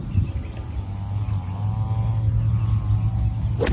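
A golf iron strikes the ball once near the end, a single sharp click. Before it, faint bird calls and insect chirps.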